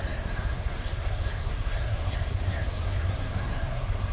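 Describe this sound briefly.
Outdoor air-conditioner condenser unit running with a steady hum and fan drone.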